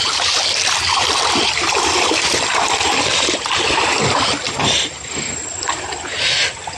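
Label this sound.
insect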